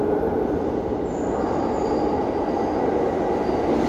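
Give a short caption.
Glasgow Subway train running in from the tunnel and into the station: a steady rumble of wheels on rail.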